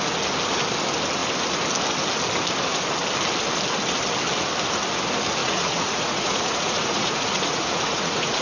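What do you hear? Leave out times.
Rain falling steadily: an even hiss of many drops splashing, holding the same strength throughout.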